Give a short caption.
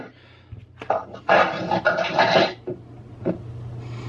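Plastic sport-stacking cups clattering in rapid stacking runs.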